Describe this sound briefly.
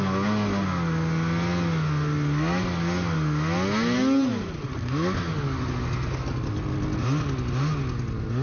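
Snowmobile engine running at low to middle revs, its pitch rising and falling with the throttle.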